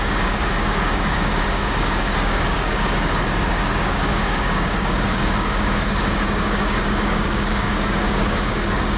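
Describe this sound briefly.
Helicopter engine and rotor running steadily in flight, heard as loud, constant cabin noise with a steady low hum.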